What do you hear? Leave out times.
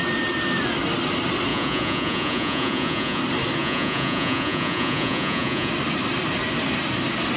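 Small homemade turbojet engine running on a test stand.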